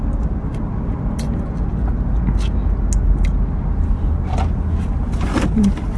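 Steady low rumble of a car cabin, with scattered light clicks and taps from eating and handling food.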